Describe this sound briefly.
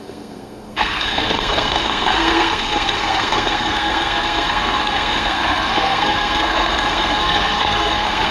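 Small Lego electric motor and its gearing running steadily, with a whine that sinks slowly in pitch.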